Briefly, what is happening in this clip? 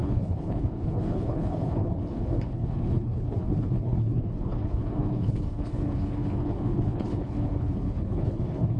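Cabin sound of a BMW F30 330i's turbocharged 2.0-litre four-cylinder engine under load on a winding uphill drive, its pitch rising and falling with throttle and gear changes over steady road and tyre noise.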